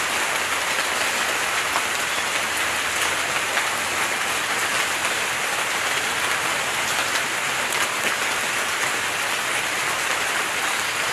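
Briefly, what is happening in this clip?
Light rain falling on leaves and foliage: a steady even hiss, with a few louder single drops now and then.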